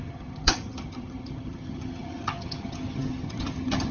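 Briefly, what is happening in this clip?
Plastic back cover of a Lenovo C40-05 all-in-one PC clicking and snapping as it is pried loose from the frame by hand: a scatter of irregular sharp clicks.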